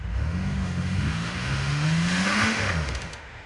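Off-road 4x4 engine revving up under load and then easing off, as a tow strap pulls a stuck truck through deep snow. A hiss rises with it near the peak.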